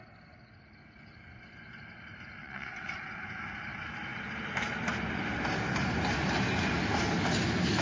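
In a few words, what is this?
train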